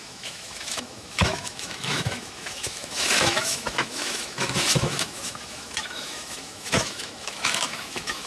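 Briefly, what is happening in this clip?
Hoe blade chopping into packed earth.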